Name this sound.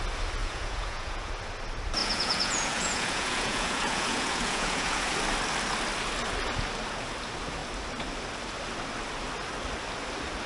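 river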